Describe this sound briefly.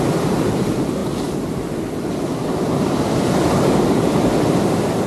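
Sea waves breaking and washing ashore, with wind buffeting the microphone.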